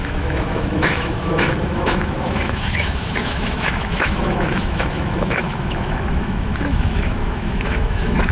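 Footsteps crunching on gravel: an irregular run of short crunches and clicks.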